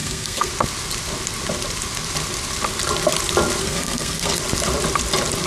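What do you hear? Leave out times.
Steady crackling hiss of rain pattering and dripping on leaves, with scattered sharp clicks of drops, a few of them louder.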